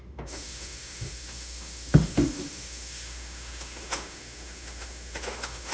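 Steady hiss of kitchen noise with scattered knocks and clinks of kitchenware; the sharpest knocks come about two seconds in, with more near the end.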